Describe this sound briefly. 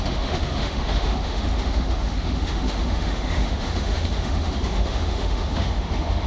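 Garbage truck engine running, a steady low rumble.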